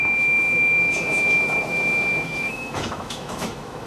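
Tram door-closing warning tone: one steady high beep lasting about three seconds, then a few knocks as the sliding doors shut, over the steady hum of the tram interior.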